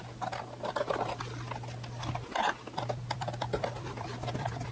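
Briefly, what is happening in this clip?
Quick small clicks, taps and rustles of hands fitting small bolts, nuts and flying wires onto a foam RC biplane's wings, played back sped up, over a steady low hum.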